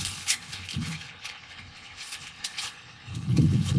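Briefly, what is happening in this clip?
Handling noise as steel throwing knives are unwrapped from newspaper.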